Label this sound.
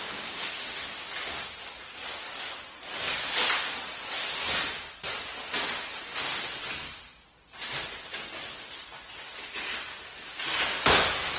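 plastic bag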